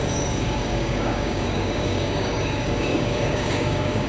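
Singapore MRT North East Line C751A train running, heard from inside the car: a steady rumble of wheels on rail and running gear, with the faint steady tones of its IGBT-VVVF traction equipment.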